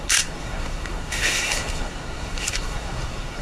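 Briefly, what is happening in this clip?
Thin metal chain on a wooden tabletop, moved by a fingertip.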